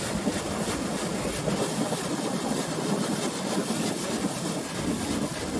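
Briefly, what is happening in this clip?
Metre-gauge Nilgiri Mountain Railway toy train running, heard from a coach: wheels clattering and rattling on the track over a steady low hum.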